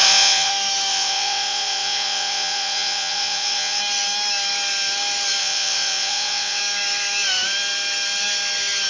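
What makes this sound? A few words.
grinder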